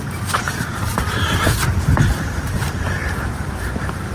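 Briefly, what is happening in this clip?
Footsteps on stone paving with scattered sharp clicks and knocks.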